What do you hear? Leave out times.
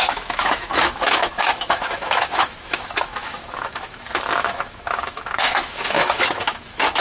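Camping gear being handled by hand: metal cookware and bottles clinking and knocking as they are taken from a padded gear bag.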